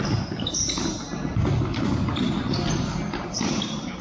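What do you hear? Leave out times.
Futsal match in a large indoor hall: the ball knocks repeatedly as it is kicked and bounces on the court, amid players' shouted calls that echo around the hall.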